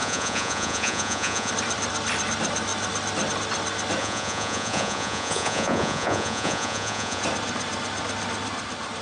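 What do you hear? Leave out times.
Metal-working lathe running, its tool bit scraping a spinning pressure-cooker handle blank with a fast, even rasping under a steady motor hum.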